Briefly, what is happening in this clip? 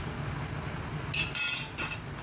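A metal spatula and fork clinking and scraping against a wok while tossing stir-fried noodles.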